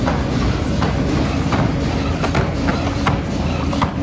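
Automatic bottle cartoning machine running: a steady mechanical hum with repeated sharp clacks, a little under one a second, from its carton-handling mechanism.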